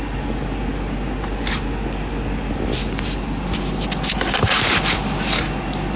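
Handling noise: a short cluster of rustles and clicks about four to four and a half seconds in, over a steady low hum.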